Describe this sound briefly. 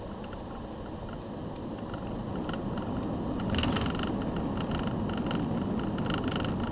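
Boeing 737 landing rollout heard from the flight deck.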